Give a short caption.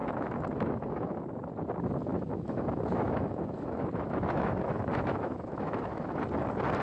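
Motorbikes and a car crossing the steel-plated deck of a suspension bridge, their engines and tyres on the steel plates making a continuous rumble with a crackly edge. Wind buffets the microphone.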